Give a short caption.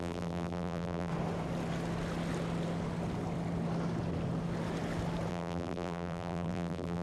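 Rigid inflatable boats with twin Mercury outboard engines running at speed through choppy water: a steady engine drone under the rushing of the wash, with wind on the microphone.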